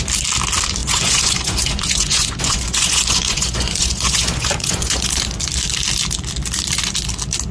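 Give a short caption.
Clear plastic wrapper around a stack of trading cards crinkling and tearing as hands peel it open, with dense, irregular crackling.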